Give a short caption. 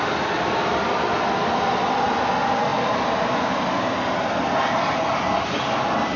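Hypertherm Powermax 30 XP plasma cutter on a CNC plasma table cutting sheet steel.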